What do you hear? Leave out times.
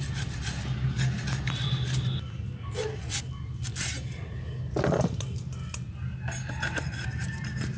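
Potato being sliced on a boti, a curved blade fixed upright on a wooden base: scraping and small clicks.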